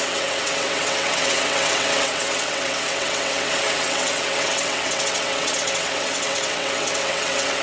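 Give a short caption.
A Bauer P5 16mm film projector and a motor-driven Nipkow scanning disk running together.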